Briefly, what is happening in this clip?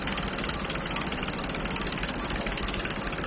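Mountain bike rear wheel coasting freely.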